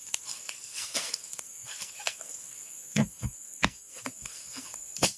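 Scattered wooden knocks and clatters as sawn Borneo ironwood (ulin) pieces are handled and pulled from a log, the loudest about two and a half, three and a half and four and a half seconds in. A steady high insect trill runs underneath.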